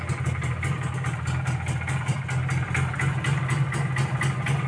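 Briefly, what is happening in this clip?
Suzuki Samurai motorcycle's two-stroke single-cylinder engine idling steadily on its stand, an even exhaust beat that does not rise or fall.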